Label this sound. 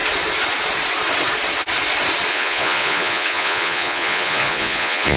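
power saw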